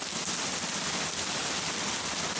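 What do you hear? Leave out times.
Gentle, steady rain falling: an even hiss with a few faint drop ticks.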